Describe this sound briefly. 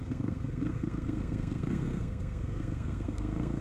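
Dirt bike engine running along a rough trail, revving up and falling back several times.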